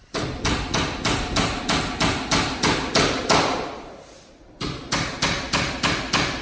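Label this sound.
hammer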